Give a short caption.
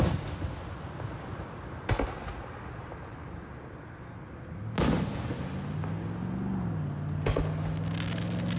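Aerial fireworks shells bursting overhead.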